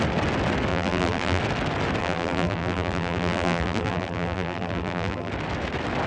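Heavy wind buffeting the microphone of a speedboat under way across open water, a steady loud rush that covers the boat's engine and the water.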